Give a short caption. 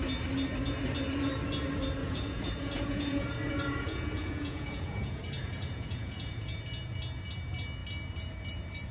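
Amtrak Superliner train rolling past.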